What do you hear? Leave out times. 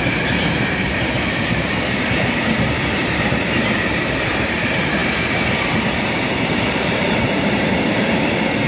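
Freight train of tank wagons rolling past on the track: a steady rumble and clatter of wheels over the rails, with a thin wheel squeal.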